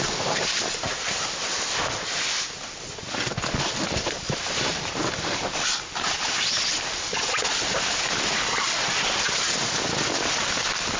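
Rustling of clothing and a nylon sleeping bag, with many small clicks and crackles throughout, as boots are handled and a person shifts about on a camp cot.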